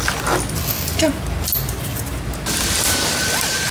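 Small clicks and rattles as a plastic retractable dog leash and harness are handled, over a low rumble. In the last second or so a steady hiss comes in, with a faint steady whine in it.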